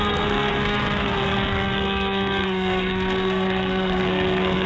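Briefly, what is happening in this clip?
Multiplex EasyStar RC plane's electric motor and pusher propeller buzzing steadily, heard from a wing-mounted camera with wind rushing over the microphone.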